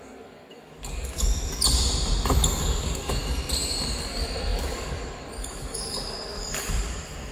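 Badminton doubles rally starting about half a second in: rackets striking the shuttlecock with sharp cracks, players' shoes squeaking on the court, and heavy footfalls thudding in a large hall.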